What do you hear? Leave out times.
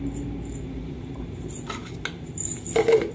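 Light clinks and knocks of small hard objects being handled on a counter, such as a jar and a ceramic mug, in three short clusters.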